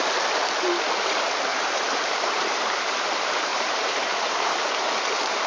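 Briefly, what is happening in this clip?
Stream water running, a steady, even rush.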